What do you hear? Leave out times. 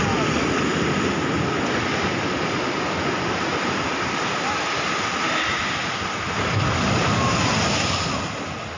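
Sea waves breaking and washing over a rock seawall, rising in louder surges as each wave comes in, with wind buffeting the microphone.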